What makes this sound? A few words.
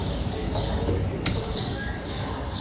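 bird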